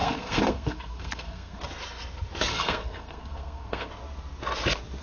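Plastic food packaging crinkling and rustling in several short bursts as a meal-kit box's clear plastic lid and wrapped ingredient packets are handled.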